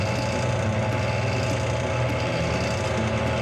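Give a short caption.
Wood lathe starting up and running steadily with a low motor hum, as a freshly sharpened bowl gouge takes a light finishing pass on the back of a spalted silver maple and resin bowl to clean up tear-out.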